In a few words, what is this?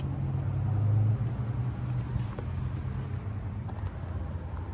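vehicle engine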